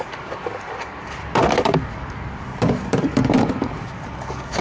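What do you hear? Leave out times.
Handling noise in a car's engine bay.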